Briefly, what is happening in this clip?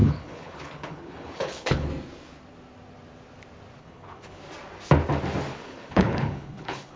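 Hinged doors of a built-in wooden cabinet being opened and shut, with a series of sharp clicks and knocks from the latches and door panels.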